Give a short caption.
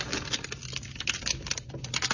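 Small hard trinkets clinking and rattling as a hand rummages through clear plastic storage bins and lifts items out.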